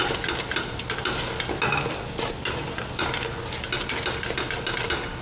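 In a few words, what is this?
stirring spoon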